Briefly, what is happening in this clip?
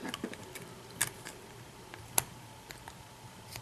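Small metal clicks and ticks of a lock and its key being handled.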